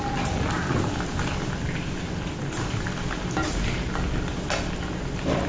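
Breadcrumb-coated chicken pieces frying in hot oil in a steel pot: a steady crackling sizzle, sounding much like rain, with scattered sharper pops.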